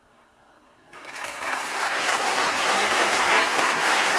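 Audience applause breaking out about a second in after a short near-silent pause, swelling quickly into steady clapping.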